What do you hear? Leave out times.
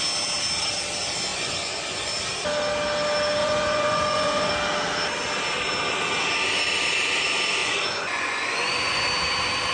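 Battery-powered backpack leaf blower running, blowing dry pine needles, a steady rushing hiss with a whine.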